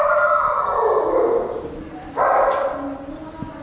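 Marker pen squeaking across a whiteboard as a word is written: one long squeak of about two seconds, then a shorter one soon after.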